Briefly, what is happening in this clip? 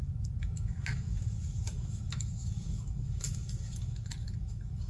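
Scattered light clicks and taps from handling a paint stick and a small plastic paint cup, over a steady low hum.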